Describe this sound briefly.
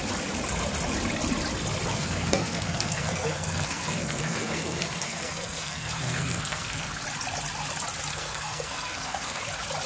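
Plywood boards knocking and scraping as they are handled and laid against each other on grass.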